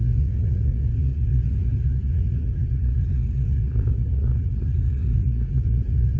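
Domestic cat purring close to the microphone: a steady, low, fluttering rumble.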